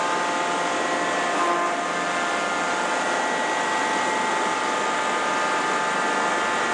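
Bank of electric motors driving the hydraulic pumps of a forging press's power unit, running together with a steady whine over a hiss.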